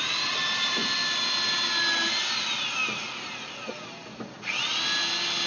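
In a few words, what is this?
electric motor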